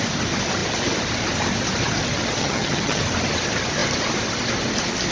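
Steady rain from a thunderstorm, an even hiss with no thunder clap in it.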